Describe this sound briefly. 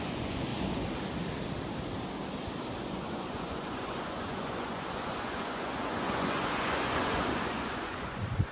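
Ocean surf breaking and washing up a shelly sand beach.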